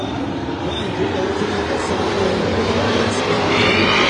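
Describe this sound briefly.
A pack of Limited Late Model stock cars racing around a short oval, their V8 engines running hard with rising and falling pitch as cars go through the turns.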